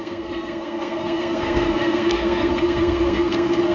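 A steady hum with a low rumble underneath that grows gradually louder, like a vehicle approaching.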